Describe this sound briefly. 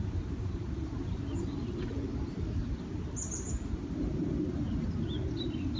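Small birds chirping now and then.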